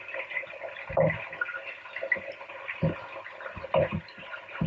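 Red slotted spatula and wooden spoon knocking against a non-stick pot while turning searing chicken thighs and celery: four separate knocks, the loudest about a second in, over a faint steady sizzle.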